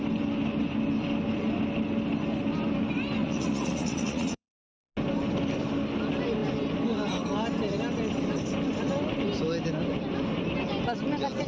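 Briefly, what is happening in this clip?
Steady drone of a moving coach bus heard from inside the cabin: engine and road noise.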